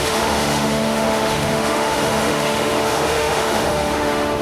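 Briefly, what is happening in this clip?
Boat motor running steadily under way, with wind buffeting the microphone.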